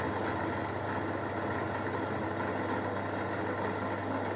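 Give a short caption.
Milling machine running an end mill through a small metal block, the slide valve for a model steam engine: a steady motor hum under a continuous cutting noise.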